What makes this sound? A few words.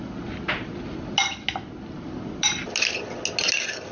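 spoon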